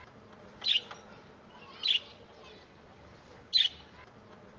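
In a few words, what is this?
bird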